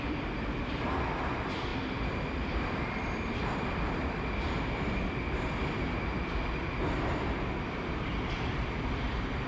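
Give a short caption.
Moscow Metro Moskva-2020 train arriving at a station and braking to a stop, with steady running noise and a high wheel squeal.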